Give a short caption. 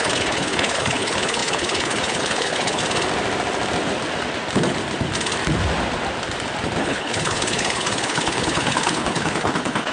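Many machine guns firing at once from a firing line.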